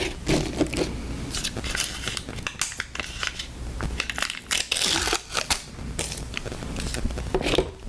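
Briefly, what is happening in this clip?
Peel-off lids being torn back from small plastic dipping-sauce cups, with crinkling, crackling and scraping as the lids and cups are handled.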